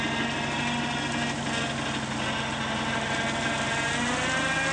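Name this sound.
flail mower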